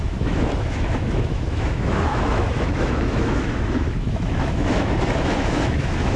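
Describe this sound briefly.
Heavy wind buffeting the microphone at riding speed on a snowboard descent, a steady low rumble, with the board's edges scraping and hissing over packed snow, swelling now and then through the turns.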